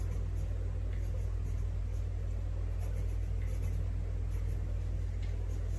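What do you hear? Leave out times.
Pencil scratching on sketchbook paper in short, irregular strokes, faint, over a low steady hum.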